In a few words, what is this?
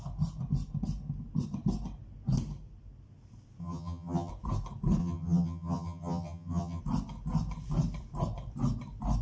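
scissors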